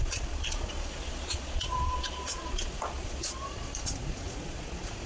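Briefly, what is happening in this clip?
Cooked snail shells clicking against a steel plate and against each other as they are picked out by hand to eat.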